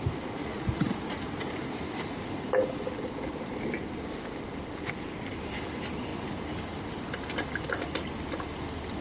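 Thick gunge dripping and pattering off a man's head into an inflatable paddling pool: faint scattered drips and clicks, with one sharper knock about three seconds in and a small cluster of splats near the end as more is poured.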